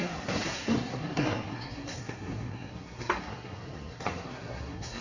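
Bottle-filling and carton-packaging machinery running, with irregular sharp clinks and clacks about every half second to a second, some followed by a short hiss.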